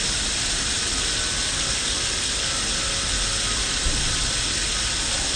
berlin, gendarmenmarkt/französische straße: sewer - the city, the country & me: water of a firehose runs into a sewer
water of a firehose runs into a sewer while the carillon bells of the french cathedral ringing in the background
the city, the country & me: july 7, 2016
7 July 2016, 11:04